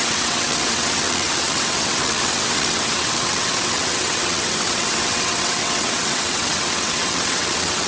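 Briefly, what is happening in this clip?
D&S Quicksilver touch-free car wash running.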